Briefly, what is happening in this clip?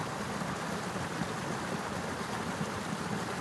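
Water of an icicle-hung, partly frozen river running steadily, an even rushing sound.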